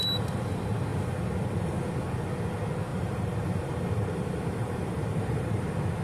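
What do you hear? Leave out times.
Handheld OBD-II scan tool beeping as the stored trouble codes are erased and re-read.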